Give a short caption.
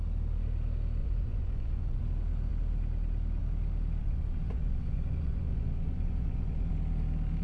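New Holland L170 skid steer's diesel engine running steadily, heard from inside the cab as a low, even drone.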